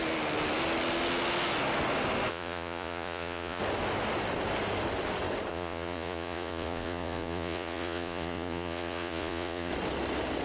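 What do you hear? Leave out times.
Off-road motorbike engine running under a loud, steady rush of noise.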